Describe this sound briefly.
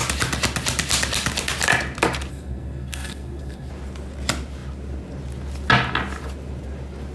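Tarot cards being shuffled in the hands.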